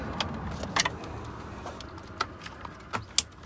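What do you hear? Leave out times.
Plastic wiring-harness plugs and the head unit's casing clicking and rattling as they are handled behind the dash: about five short, sharp clicks over a steady low hiss.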